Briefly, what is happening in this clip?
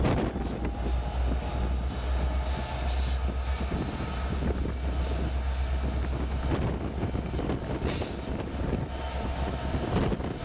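Several Norfolk Southern diesel-electric freight locomotives rolling slowly past close by, with a loud, steady low engine rumble.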